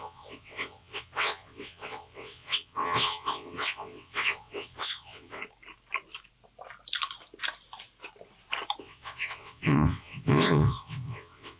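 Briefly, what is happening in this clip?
Close-miked chewing of a mouthful of taco: wet mouth clicks and smacks all through.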